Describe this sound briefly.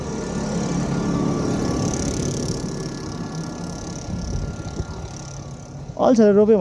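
A motor vehicle passing on the road.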